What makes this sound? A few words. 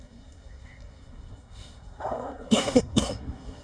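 dog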